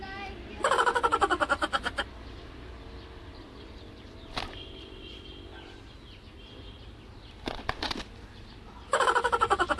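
Rooster flapping its wings in two loud bursts, each about a dozen quick beats that fade over a second and a half: one about half a second in and one near the end. A few faint knocks and chirps come in between.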